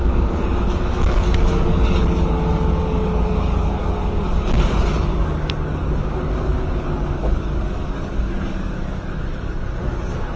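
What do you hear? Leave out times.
Mercedes-Benz O 405 N city bus in service, its engine running loud and steady with the note shifting up and down as speed and load change. A few short knocks and rattles come through.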